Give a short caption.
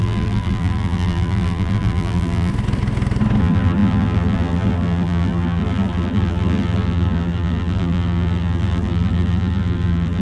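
Billy Goat Outback walk-behind brush cutter's small gasoline engine running steadily under load as the machine is pushed through tall dry grass.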